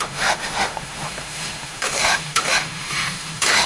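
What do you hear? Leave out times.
Steel spatula scraping and knocking against a steel kadhai in irregular strokes while stirring a thick, dry egg bhurji, with the food frying in the pan.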